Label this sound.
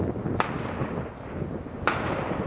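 gunfire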